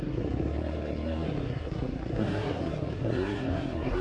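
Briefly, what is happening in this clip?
ATV engine running steadily while riding.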